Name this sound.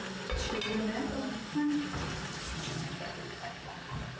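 pot lid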